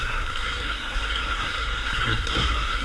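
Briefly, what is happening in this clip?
Enduro motorcycle engine running steadily as the bike rides a rough dirt trail through brush, heard from a camera mounted on the bike or rider, with heavy low rumble and a few knocks from the rough ground.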